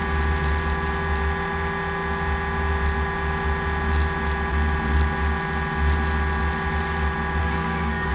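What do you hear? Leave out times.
Multirotor drone's motors and propellers whining steadily, heard through the camera on board, with a flickering wind rumble on the microphone underneath.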